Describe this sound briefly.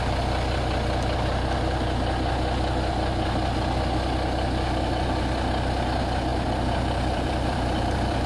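1973 Hayes HD dump truck's 350 Cummins diesel engine idling steadily, running smoothly.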